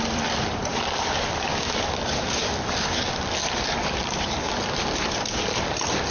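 Horse's hooves striking soft arena footing at a trot: a run of hoofbeats.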